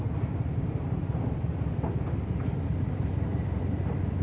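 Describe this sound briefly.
Passenger train coaches rolling slowly across a steel lattice-truss railway bridge, under a slow-speed limit for track work: a steady, loud rumble of steel wheels on the rails and bridge, with faint occasional clicks.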